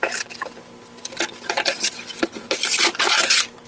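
Scissors snipping around a paper pattern: a run of short, irregular cuts, thickest about two and a half seconds in, with the paper rustling as it is turned.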